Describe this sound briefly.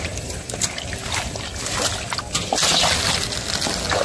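Hands splashing and squelching through muddy shallow water among water hyacinth while grabbing catfish, with the wet slaps of the slippery fish being handled.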